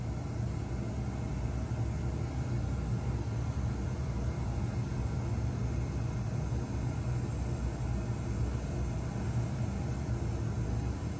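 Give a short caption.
Steady, bass-heavy noise test signal played through the passive 18-inch subwoofer and 15-inch bass speakers while the crossover is being measured and tuned.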